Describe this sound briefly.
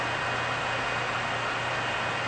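Engine lathe running at 1,000 RPM with a steady motor and gear whine.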